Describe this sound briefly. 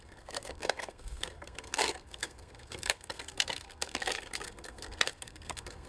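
Thin clear plastic of a cut-up gallon water jug crinkling and clicking as it is flexed and handled, in many irregular sharp clicks.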